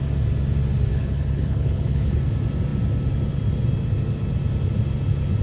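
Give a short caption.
Helicopter turbine and main rotor heard from inside the cabin: a steady, loud low drone with a faint steady whine above it.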